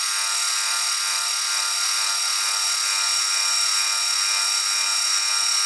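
Milling machine spindle running a 3 mm drill bit into a steel crankshaft: a steady high whine.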